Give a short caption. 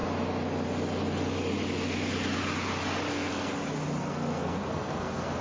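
A truck passing close by on a downhill mountain road, its engine and tyres loud.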